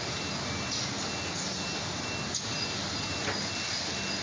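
Semi-automatic bag packing machine running with a steady mechanical noise and a high hiss, a faint repeating high-pitched tone, and two sharp clicks about two and a half and three and a half seconds in.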